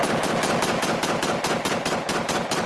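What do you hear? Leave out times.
Ruger Mini-14 Ranch Rifle in .223 fired in a rapid semi-automatic string from a 30-round magazine.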